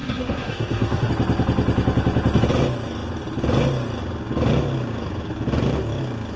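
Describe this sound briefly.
Yamaha Serow 250's single-cylinder engine starting up, running at idle.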